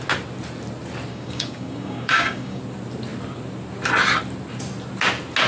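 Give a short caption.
Metal fork and spoon clinking and scraping against a skillet while breaking up and mixing food. There are several sharp clicks.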